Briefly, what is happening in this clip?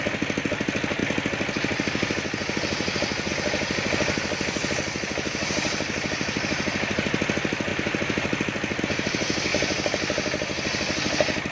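Engine-driven circular saw bench running steadily while ripping planks of waru (sea hibiscus) wood.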